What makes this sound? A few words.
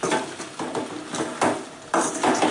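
ladle stirring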